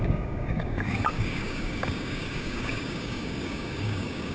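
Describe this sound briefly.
Steady rush of flowing stream water.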